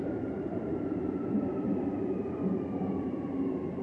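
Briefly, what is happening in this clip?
Electric train approaching along the track, its rumble growing louder, with faint high whines sliding slowly down in pitch.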